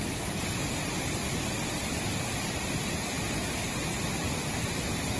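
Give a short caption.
Wide, low curtain waterfall pouring over a rock ledge onto a rocky riverbed: a steady, unbroken rush of falling water.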